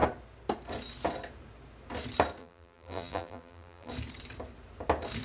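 Socket ratchet clicking in about five short runs, roughly one a second, with a few single clicks between. It is the back-swings of a ratchet turning a 9/16 deep-well socket to unscrew the male Foster fill fitting from an air rifle's air tube.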